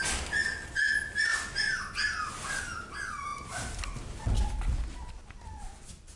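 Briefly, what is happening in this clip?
Five-week-old West Highland white terrier puppies whimpering and yipping in strings of short, high, squeaky cries.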